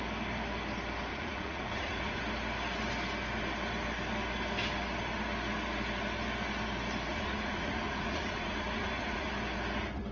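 Kitchen tap running steadily into a stainless steel sink while dishes are rinsed, turned off near the end.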